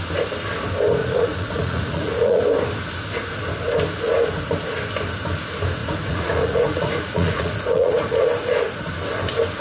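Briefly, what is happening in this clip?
A wooden spoon stirs food in a pot on the stove, scraping and knocking against the pot in irregular strokes, over a steady sizzle of frying.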